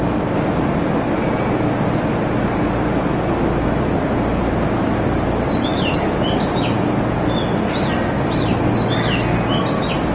Hikifune train station, platform - birds from speakers
platform on the train station. train idling, announcement, bell indicating train arrival, bird chirps played from speakers (yep, these are not real birds), door closes, train departing. (roland r-07)